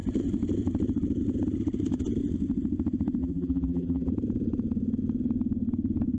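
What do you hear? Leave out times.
Off-road trail motorcycle engine running steadily under way on a rough dirt track, with rattling and clatter from the bike over the ruts.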